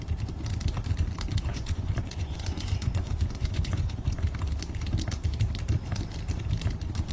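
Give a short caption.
Fast typing on a Zouya GMK67 mechanical keyboard with Outemu Silent Toms silent tactile switches: a dense, continuous run of soft, deep keystrokes without sharp clicks.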